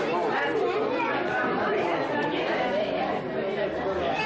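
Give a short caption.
Many people talking at once: the indistinct chatter of dinner guests in a large room, steady throughout.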